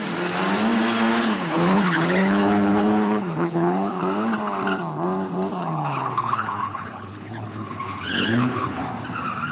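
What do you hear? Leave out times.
Small saloon cars driven hard around a tight course: engines revving up and down again and again, with tyres squealing and skidding as the cars slide.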